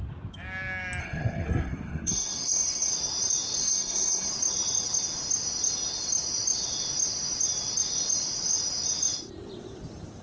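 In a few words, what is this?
rooster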